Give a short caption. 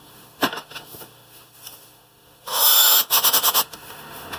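Metal mortise lock body being fitted into its cavity in a wooden door's edge: scattered knocks and clicks.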